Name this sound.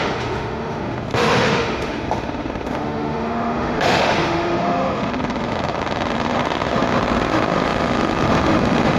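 gunshot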